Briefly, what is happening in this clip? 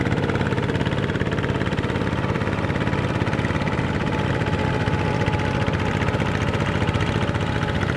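Several Kubota ZT single-cylinder diesel walking tractors running steadily as they pull their cage wheels through a flooded rice paddy, their engines overlapping.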